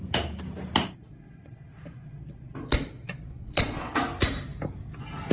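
A hand hammer striking a metal brake shoe, about seven sharp metallic blows at uneven intervals, with a few coming close together past the middle, some ringing briefly.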